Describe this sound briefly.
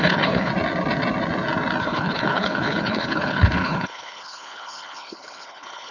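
Small handheld torch flame, turned down low, running with a steady hiss as it heats heat-shrink tubing.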